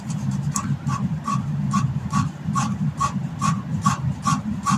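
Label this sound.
pen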